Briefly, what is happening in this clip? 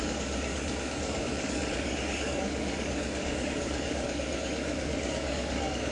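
Diesel-hauled passenger train running steadily, heard from one of its coaches: a constant low drone from the diesel locomotive over the rolling noise of the coaches on the rails.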